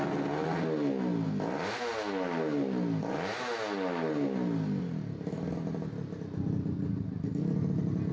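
Tuned 130cc four-stroke underbone (bebek) drag bike engine revved hard a couple of times in quick succession, its pitch sweeping up and down. For the last few seconds it runs steadily at lower revs.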